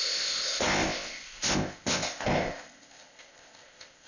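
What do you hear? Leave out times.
A small quadcopter drone's motors and propellers whirring steadily.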